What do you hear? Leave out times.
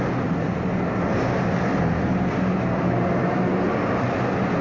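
Track tamping machine running and working on the ballast: a loud, steady mechanical din with a steady hum.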